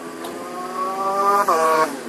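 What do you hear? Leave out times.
Crane truck's engine revving up.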